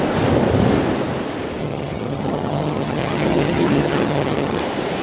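Ocean waves: a steady rushing wash of surf that swells up twice and eases back.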